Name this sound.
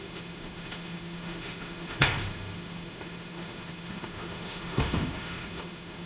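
kitten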